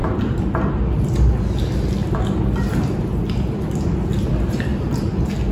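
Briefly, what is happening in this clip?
Eating by hand: fingers squishing rice and egg curry on plates and mouths chewing, a scatter of short soft wet clicks and smacks over a low steady hum.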